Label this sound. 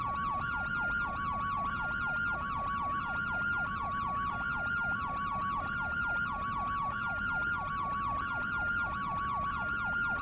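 ambulance siren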